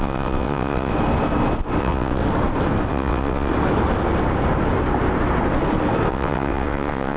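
Steady rush of wind on the microphone and road noise from a Honda Biz step-through motorcycle riding along at speed.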